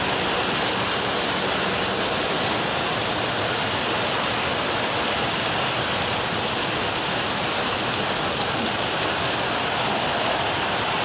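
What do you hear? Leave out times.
G-scale model freight train rolling along its track.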